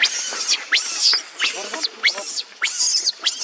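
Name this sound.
monkey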